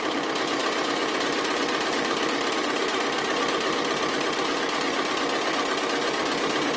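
Bernina sewing machine with its BSR stitch-regulator foot, free-motion stitching with the feed dogs down, running steadily with a fast, even needle rhythm.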